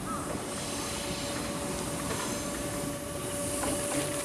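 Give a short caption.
Three coupled KuMoYa 145 series electric service railcars passing: wheels clacking over rail joints under a steady whine.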